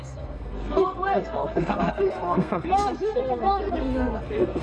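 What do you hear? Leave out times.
Several people talking and chattering over one another.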